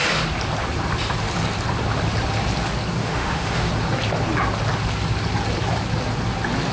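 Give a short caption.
Tulumba dough pieces deep-frying in a large pan of oil, the oil sizzling and bubbling steadily, over a steady low hum.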